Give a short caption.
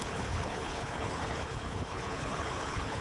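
Steady road noise of a vehicle in motion, with wind buffeting the microphone.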